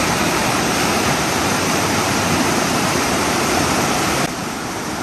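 River rapids rushing over rocks: a steady, even rush of water. It drops a little in level about four seconds in, then cuts off just before the end.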